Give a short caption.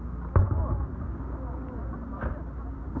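Aerial fireworks.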